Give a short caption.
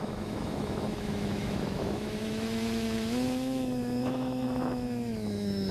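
Electric motors and propellers of an FPV drone, heard from its onboard camera, with wind rushing over the microphone.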